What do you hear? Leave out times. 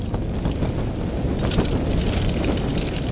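Mountain bike riding down a dry dirt singletrack, heard from an on-board camera: tyres on dirt and the rattle and clatter of the bike over rough ground, with many short knocks. Wind buffets the camera's microphone throughout.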